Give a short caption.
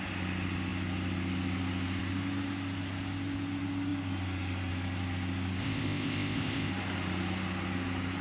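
Komatsu PC210LC hydraulic excavator's diesel engine running steadily under working load while it digs and swings, its note bending up and down as the hydraulics take the load.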